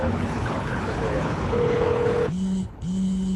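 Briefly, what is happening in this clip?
Street noise with a steady ringing tone that stops and comes back briefly.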